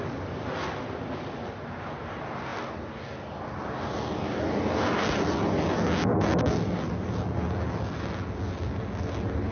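A fighter jet's engine noise as it manoeuvres overhead, a steady rushing sound that swells to its loudest about five and a half seconds in and then eases off.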